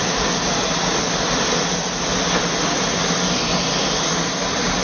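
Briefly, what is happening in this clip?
Steam hissing steadily from a standing Abt rack steam locomotive as it vents steam.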